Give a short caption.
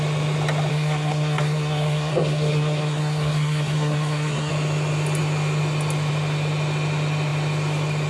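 A steady low hum over a faint hiss.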